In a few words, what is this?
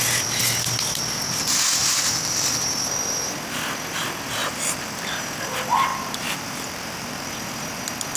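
insects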